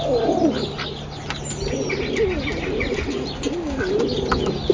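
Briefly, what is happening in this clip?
Domestic pigeons cooing over and over in low, warbling notes, a male's courtship cooing.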